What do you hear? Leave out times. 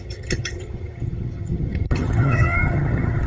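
Street cats meowing.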